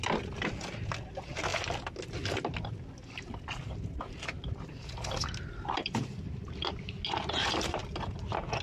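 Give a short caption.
Hard shells and rocks clattering and scraping against each other in a plastic basin as the shellfish catch is handled, giving irregular sharp clicks and knocks, several of them loud.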